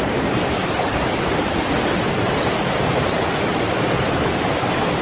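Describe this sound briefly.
Shallow stream rushing and splashing over rocks and boulders, a steady, unbroken flow of water.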